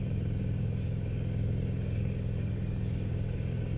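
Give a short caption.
Harley-Davidson Sportster 1200 Roadster's air-cooled 1200cc V-twin running steadily at an even cruise, around 2,500 rpm, heard from the bike.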